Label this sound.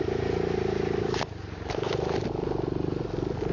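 motorcycle engine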